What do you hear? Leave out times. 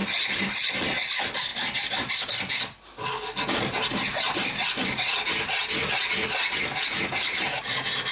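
Light clicks and knocks of metal being handled and clamped in a vise.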